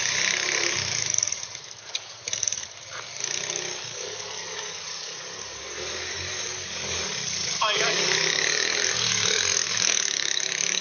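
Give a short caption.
A Honda Magna 50's small single-cylinder four-stroke engine, bored up with a Daytona cylinder, running as the bike is ridden around.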